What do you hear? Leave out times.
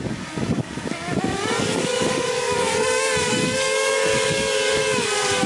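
DJI Mini SE drone's propellers whining close by.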